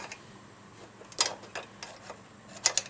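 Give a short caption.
Scattered light metallic clicks and taps of a small wrench and feeler gauge on the valve rocker arm and adjusting bolt of a Dnepr flat-twin engine's cylinder head, as a too-tight valve clearance is reset. The clicks come in a few short clusters with quiet in between.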